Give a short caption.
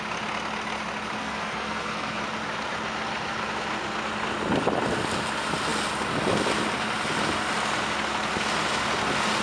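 Massey Ferguson Beta 7260 combine harvester running while harvesting corn.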